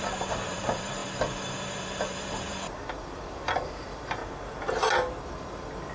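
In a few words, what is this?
spatula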